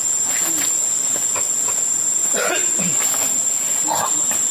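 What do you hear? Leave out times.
Steady high-pitched drone of forest insects.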